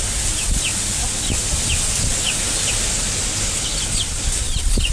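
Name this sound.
chickens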